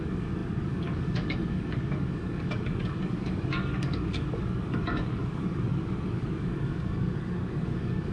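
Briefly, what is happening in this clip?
A steady low rumble, with scattered short clicks and knocks of engine parts and hand tools being handled.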